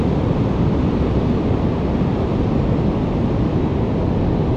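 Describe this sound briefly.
Pacific surf breaking along a sandy beach, a steady rush of surf with no distinct break standing out.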